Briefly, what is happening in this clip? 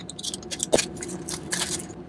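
Plastic packaging crinkling and clicking in short, scattered bursts as a new refrigerator water filter is handled and unwrapped.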